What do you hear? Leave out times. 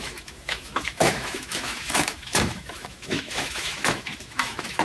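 Scissors snipping and the paper and tape wrapping of a package crackling and tearing as it is cut open: irregular sharp clicks and rustles, several of them loud.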